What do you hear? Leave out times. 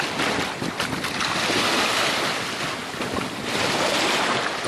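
Wind buffeting the microphone, over small waves washing onto a sandy shore.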